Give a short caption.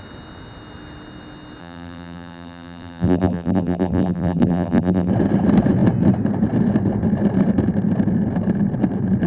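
Freewing L-39 model jet's electric ducted fan whining steadily in low flight, heard from its onboard camera.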